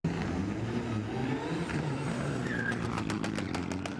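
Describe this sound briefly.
Mitsubishi Lancer Evolution rally car's turbocharged four-cylinder engine revving hard through a tight chicane, its note climbing and falling again and again with throttle and gear changes.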